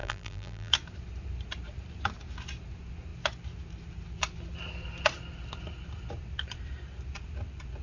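Irregular small clicks and ticks, about one or two a second, of old battery adhesive being scraped and picked off the aluminum case of a MacBook Pro, over a faint low hum.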